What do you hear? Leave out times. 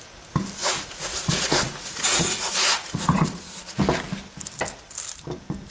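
Irregular metallic clinks and knocks as a car wheel is hung on the hub and its lug nuts are threaded on by hand, with a few heavier thumps among them.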